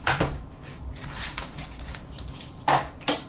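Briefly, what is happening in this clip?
Upper Deck The Cup hockey card boxes being handled and opened by hand on a glass counter: irregular knocks, taps and scrapes of cardboard boxes and lids.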